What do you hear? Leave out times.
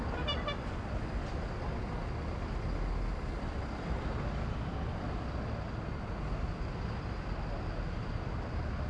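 Road traffic on a busy city street.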